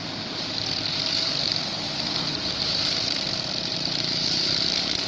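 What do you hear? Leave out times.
Petrol string trimmer (brush cutter with nylon line) running steadily at high speed, its line hissing as it cuts the grass, with small swells in loudness.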